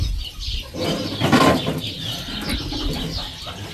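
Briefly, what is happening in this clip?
Birds calling, with repeated chirps and cooing, over a low steady hum.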